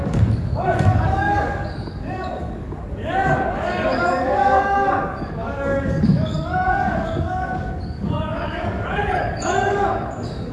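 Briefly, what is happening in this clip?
A basketball dribbled on a hardwood gym floor, with indistinct voices calling out on and around the court, echoing in the large hall.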